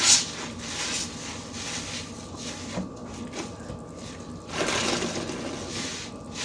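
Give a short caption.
Wet, soapy sponges squeezed and scrubbed by hand in dish-soap suds.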